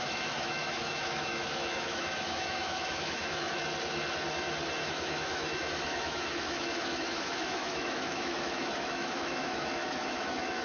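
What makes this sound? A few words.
diesel locomotive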